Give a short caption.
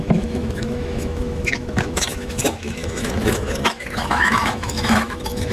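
Crinkling plastic cling film and small clicks as hands work a star-shaped block of ice wrapped in the film: a steady run of irregular crackles and ticks.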